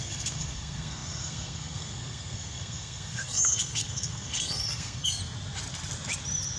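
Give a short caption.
Infant long-tailed macaque crying.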